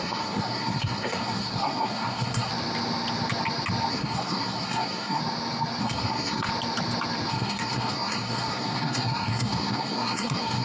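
Computer keyboard typing: irregular clicks of keys in quick runs, over a faint steady hum.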